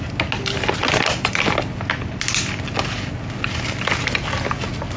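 Irregular crinkling and crackling close to the microphone, a dozen or so short crackles, loudest about a second in.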